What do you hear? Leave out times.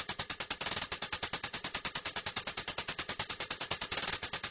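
Programmed trap hi-hats playing on their own.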